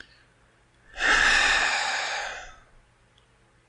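A man's long sigh into a close microphone, starting about a second in, loudest at the start and fading away over under two seconds.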